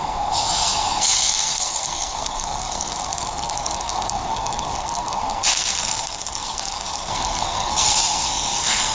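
Meat on metal skewers sizzling over campfire embers, with hissing and crackling that swells in bursts as fat drips onto the coals.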